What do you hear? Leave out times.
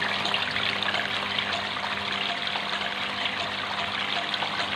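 Water trickling steadily from several small spouts of a homemade cement mini tabletop fountain, falling in thin streams into its pebble basin.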